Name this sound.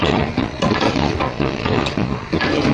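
spoon stirring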